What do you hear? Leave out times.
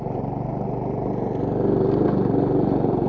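Briggs & Stratton single-cylinder four-stroke engine of a petrol walk-behind lawn mower running steadily while cutting grass.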